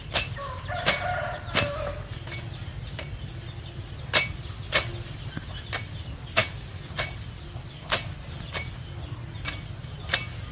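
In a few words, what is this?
lemongrass cutting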